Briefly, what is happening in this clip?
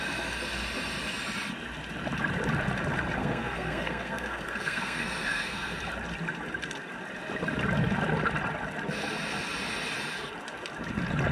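Scuba diver breathing through a regulator, heard underwater.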